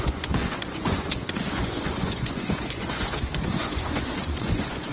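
Footsteps on snow at a walking pace, a run of soft low thumps.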